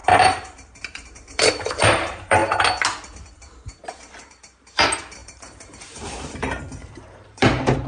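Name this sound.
dishes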